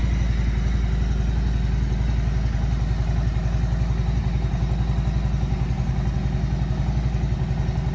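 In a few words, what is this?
motorcycle engine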